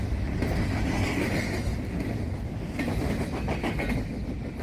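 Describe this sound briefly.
Double-stack container well cars of a freight train rolling past close by: a steady rumble of steel wheels on rail with rapid clickety-clack over the joints and a faint high wheel squeal that comes and goes.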